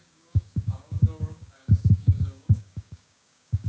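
Muffled, bass-heavy voice in short, irregular syllable-like bursts with gaps of silence between them, too indistinct to make out words.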